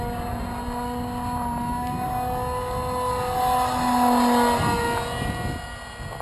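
Electric motor and pusher propeller of an RCPowers F-18 foam RC jet, a steady droning whine in flight that grows louder as the model passes close about three and a half to four and a half seconds in, then drops slightly in pitch and fades. Wind rumbles on the microphone underneath.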